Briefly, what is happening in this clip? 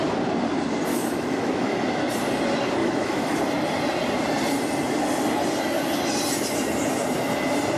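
Autorack freight cars of a manifest train rolling past close by: a steady, loud rumble of steel wheels on rail, with thin high wheel squeal that comes and goes.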